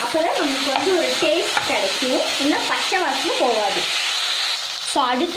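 Chopped onions frying in oil in a metal kadai, sizzling steadily as a metal spoon stirs and scrapes them against the pan, each stroke giving a short squealing scrape. The stirring stops briefly about three and a half seconds in, then starts again.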